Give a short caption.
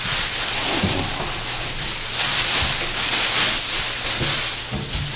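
Plastic shipping bag crinkling and rustling as a carpeted storage panel is pulled out of it.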